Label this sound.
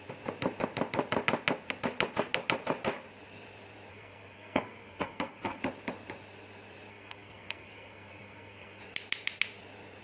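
chipping hammer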